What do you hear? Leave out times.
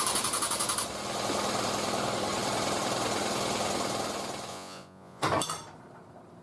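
Frame-pulling equipment running in bursts of loud, fast rattling.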